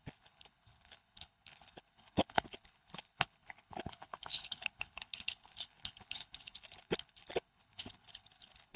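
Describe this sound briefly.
African grey parrots' beaks clicking, gnawing and scraping at small plastic toy cars: irregular ticks and short scratchy rasps.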